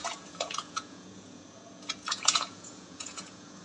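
Chopped radish and radish leaves tipped from a colander into a pot of boiling water: scattered soft clicks and taps as the pieces drop in, with a short cluster a little past halfway.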